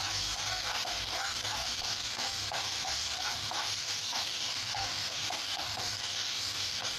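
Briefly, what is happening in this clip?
Fried rice sizzling in a non-stick wok as a spatula stirs and turns it: a steady frying hiss.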